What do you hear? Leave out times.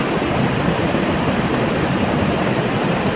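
Steady rush of a waterfall, an even unbroken noise.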